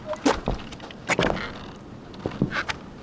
Footsteps on a wooden bridge.
Recorded by a MS Setup Schoeps + Sound Devices 633 Recorder
13 July, 12:00